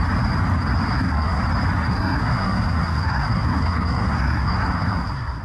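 Night-time insects, likely crickets, trilling in one steady, unbroken high tone over a low rumble. The sound fades out just before the end.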